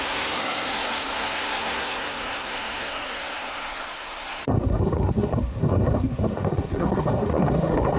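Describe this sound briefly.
Lake waves breaking and washing on a sand shore, the surf swelling and fading in surges, with wind.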